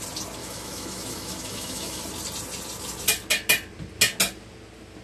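Kitchen tap running into the sink as a steady rush of water, shutting off about three seconds in. A quick run of about five sharp clicks of small hard items knocking in the sink follows.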